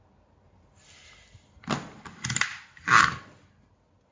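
Handling noise on a workbench: a soft rustle, then three short knocks and scrapes, the last the loudest. They come as the multimeter test probes are put down and the small charger circuit board and its transformer are picked up.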